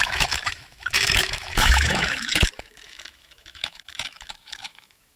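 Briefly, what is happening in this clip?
Waterwolf underwater camera in its sealed housing on the fishing line, cast out and plunging into the sea.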